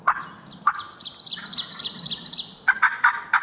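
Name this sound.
turkey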